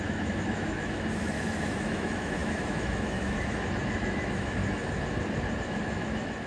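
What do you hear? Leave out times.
NSW TrainLink Hunter railcar, a diesel multiple unit, pulling slowly into the platform: a steady low rumble of its underfloor diesel engines and wheels on the rails.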